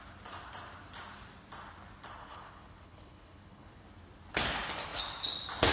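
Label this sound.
table tennis ball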